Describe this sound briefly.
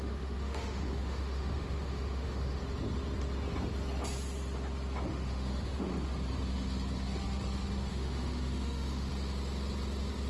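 Diesel engine of a Mack MR front-loader garbage truck with a McNeilus Atlantic body running.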